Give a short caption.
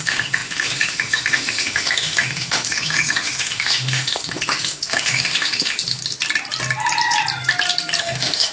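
Gulab jamun sizzling in hot frying oil, a steady fine crackle, with now and then a light scrape or clink of a metal slotted spoon in the pan.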